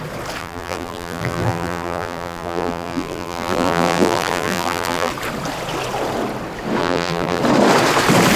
Lisbon, Portugal - Waves - World Listening Day 2015 - H2O
World Listening Day 2015 - waves splashing on water near Cais do Sodré harbour, Lisbon. Recorded in MS stereo with a Shure VP88 and a Tascam dr70-d.
Lisboa, Portugal, 19 July 2015, ~02:00